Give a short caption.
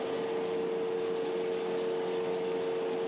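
Airport check-in hall ambience: a steady hum with indistinct background voices.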